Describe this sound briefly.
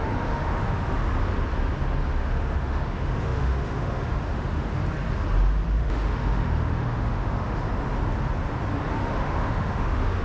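Road traffic on a busy city street: cars and buses passing in a steady wash of engine and tyre noise.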